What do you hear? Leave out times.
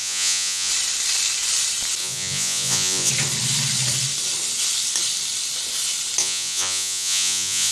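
Boiled susuni shak (water clover greens) sizzling in mustard oil with fried garlic in a metal wok, stirred with a steel spatula that scrapes the pan and clicks against it now and then.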